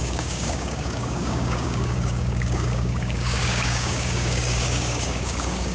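Boat motor droning steadily, under a rush of wind and water that swells a little past the middle.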